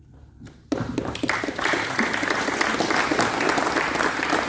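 Audience applauding. The clapping starts suddenly about half a second in, after a brief hush, and keeps going.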